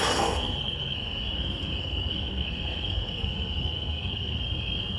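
Steady, high-pitched evening chorus of crickets, with a brief rustle right at the start.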